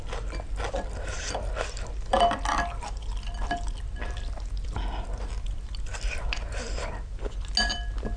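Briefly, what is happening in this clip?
Close-up eating sounds: wet chewing and crunching of rice vermicelli, raw greens and salmon fish cake, many small crunches in quick succession.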